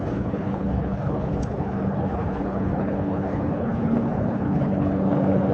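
Steady drone of a distant engine, several even tones held together, slowly growing louder toward the end.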